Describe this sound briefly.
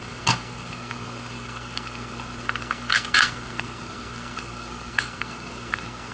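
A 2x2 puzzle cube being turned by hand while it is solved.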